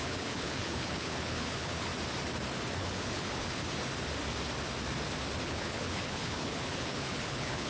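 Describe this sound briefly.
Milwaukee M18 FUEL 2980-20 cordless angle grinder cutting into a rusty steel frame with a worn metal-cutting blade.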